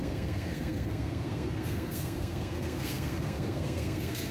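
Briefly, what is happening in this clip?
Norfolk Southern freight cars, covered hoppers and centerbeam flatcars, rolling past at close range: a steady, loud rumble of steel wheels on the rails.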